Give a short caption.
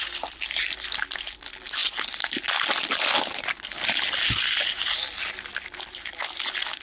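Foil trading-card pack wrappers crinkling and being torn open, with the cards inside handled, in repeated rustling crackles throughout.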